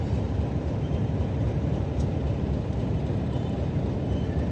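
Mainline diesel locomotive running steadily as it pulls away along the platform, a continuous low engine sound.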